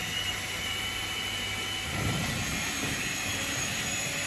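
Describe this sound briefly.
Electric hand mixer running steadily, its beaters whirring through thick cheesecake batter in a stainless steel bowl.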